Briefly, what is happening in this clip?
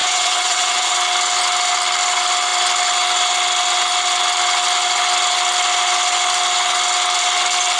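Metal lathe running at a constant speed with a steady whine while a 1/4-inch pilot drill in the tailstock is fed slowly into a hard naval brass gear blank.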